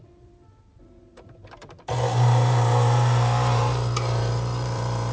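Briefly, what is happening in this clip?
A Nespresso capsule coffee machine being handled, with several sharp clicks and knocks.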